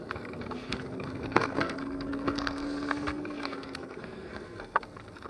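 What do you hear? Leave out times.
Superpedestrian electric scooter's motor whining while riding.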